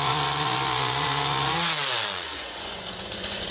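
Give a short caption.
Stihl MS171 two-stroke chainsaw bucking firewood logs: three long bursts at full throttle as it cuts through the wood, dropping to idle in between, with a few quick throttle blips.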